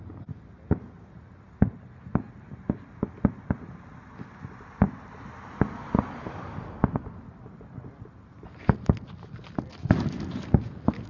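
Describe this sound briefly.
Fireworks going off: irregular bangs and pops from aerial shells.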